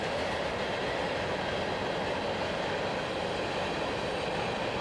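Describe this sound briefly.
Tank cars of a long freight train rolling past at speed: a steady, loud rumble and rattle of steel wheels on the rails.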